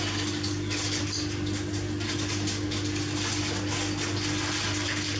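Hands rolling a soft sponge cake along a cotton tea towel: faint, soft rustling now and then, over a steady low hum.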